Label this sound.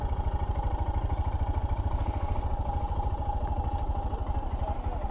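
motorcycle engine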